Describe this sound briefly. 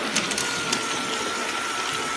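LGB G-scale model electric locomotive running past on brass track.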